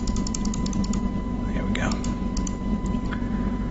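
Computer mouse button clicked rapidly, a fast run of clicks in the first second, then a few scattered single clicks, stepping through image frames.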